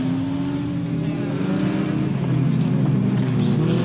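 Several folk race cars' engines revving hard as they race on a dirt track, pitches rising and falling as the drivers work the throttle. The engines grow louder over the second half as cars come past close by.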